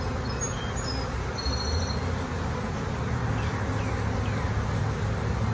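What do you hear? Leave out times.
Honeybees buzzing around an open hive: a steady hum of many bees.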